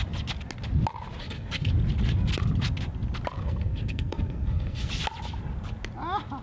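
Pickleball rally: paddles striking a plastic pickleball, five sharp pops about a second apart as the ball goes back and forth.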